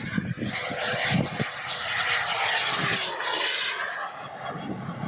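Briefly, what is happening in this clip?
Turbine-powered RC model jet making a fast pass.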